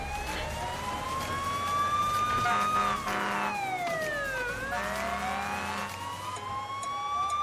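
Fire engine siren wailing in slow sweeps: rising for about three seconds, falling quickly, then rising again. A low engine rumble runs underneath.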